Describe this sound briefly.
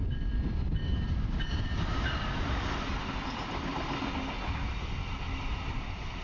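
Brightline passenger train passing at speed.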